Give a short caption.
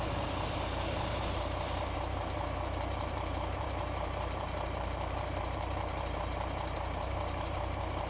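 Caterpillar C13 inline-six diesel engine cranking on its starter with a quick rhythmic chug.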